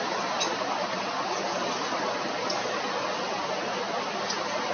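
Steady outdoor background hiss, with a few faint, very short high-pitched chirps scattered through it.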